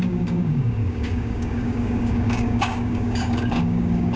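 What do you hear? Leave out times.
Slipform concrete paving machine running during pavement-quality concrete paving.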